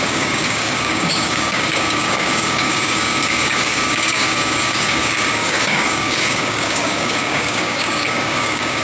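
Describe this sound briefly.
Garages burning fiercely: a steady rushing noise with sharp cracks and pops.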